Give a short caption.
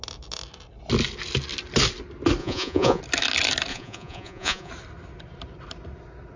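Sharp clicks and rustling from handling a clear plastic compartment box of stone beads: plastic knocking and beads rattling as a hand picks through the compartments.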